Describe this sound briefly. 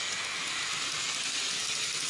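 N-gauge model electric trains running on the layout track.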